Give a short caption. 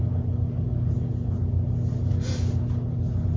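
A steady low hum, the room's background.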